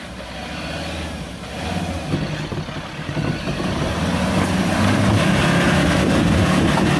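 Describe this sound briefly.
Troller 4x4's engine revving in repeated surges under load as it crawls over deep ruts.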